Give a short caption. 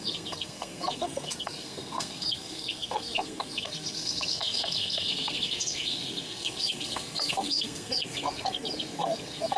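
A chick peeping over and over in short, high, falling cheeps, mixed with short low clucks from an adult chicken.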